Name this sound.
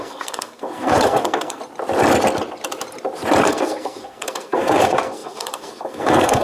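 motorcycle kickstart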